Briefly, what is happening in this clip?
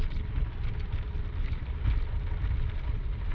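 Steady wind rumble on the microphone of a camera moving along a trail, with a light, continuous crackle over it.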